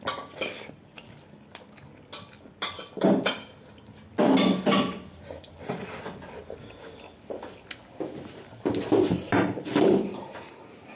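Plates clinking and scraping during a meal of rice and dal eaten by hand, in scattered short knocks with louder clusters about three, five and nine to ten seconds in.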